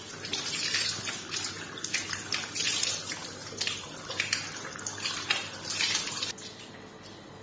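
Mineral spring water pouring from metal spouts and splashing into a stone trough, an uneven rushing splash. It cuts off abruptly about two-thirds of the way through.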